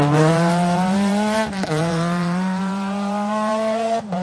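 Small hatchback rally car's engine accelerating hard, its pitch climbing through the gears, with quick upshifts about two seconds in and again about four seconds in.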